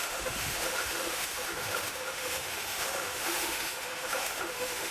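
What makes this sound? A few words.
sheep shears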